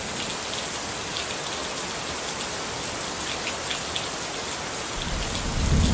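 Steady heavy rain with scattered drops pattering. A low rumble comes in near the end.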